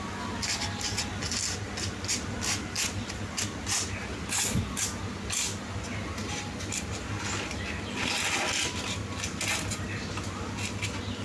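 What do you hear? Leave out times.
Paper recharge vouchers being spread and shuffled by hand on a concrete floor: faint, scattered paper clicks and rustles.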